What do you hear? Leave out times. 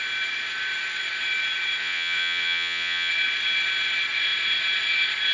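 Diesel engine sound played by the ESU sound decoders in N scale Atlas GP39-2 and Intermountain SD40-2 model locomotives: a steady, high-pitched engine drone that grows louder as the locomotives come closer.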